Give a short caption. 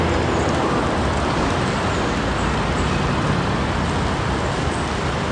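Steady low rumble of distant road traffic, an even urban background hum with no rhythm or sudden events.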